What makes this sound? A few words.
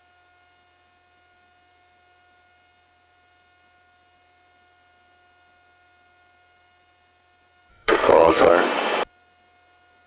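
electrical hum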